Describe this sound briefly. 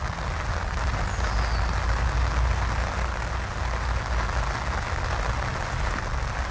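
Steady outdoor ambience by a pond: an even hiss with a low rumble underneath.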